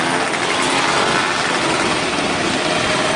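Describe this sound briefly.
Flat-track racing motorcycles running on the dirt oval, engine pitch rising and falling as they ride round.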